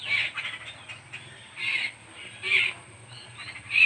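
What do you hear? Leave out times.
Babblers calling: a long run of short, harsh, chattering calls repeated many times over, several birds answering one another.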